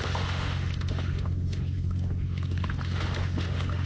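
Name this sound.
fish splashing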